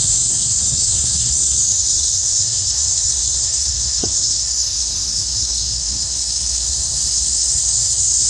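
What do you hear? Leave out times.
Steady high-pitched buzzing of a forest insect chorus.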